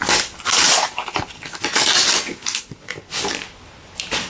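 A Panini sticker packet being torn open by hand, its wrapper crinkling: a run of short rips and rustles, the longest about a second in and again about two seconds in, dying away near the end.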